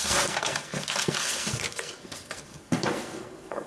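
Cardboard box and paper rustling and scraping as they are handled and moved, with a sharp knock about three seconds in.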